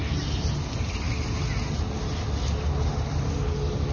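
Water spraying steadily from a hand-held hose at a dog-wash station, rinsing a muddy dog's coat, heard as an even hiss with a low steady hum underneath.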